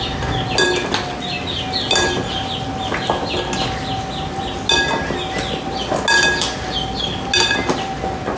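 Serving spoons knocking against a glass mixing bowl as vegetables are tossed in oil, giving irregular sharp clinks with a short ring, roughly one every second or two.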